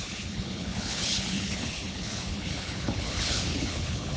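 Steam engine running: a steady hiss of steam over a low mechanical rumble.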